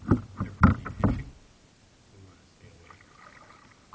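Kayak paddling: four quick knocks and splashes from the paddle against the plastic hull and the water in the first second and a half, then only faint water sounds.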